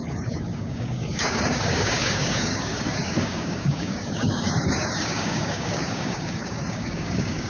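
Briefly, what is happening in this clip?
Sea water splashing and churning.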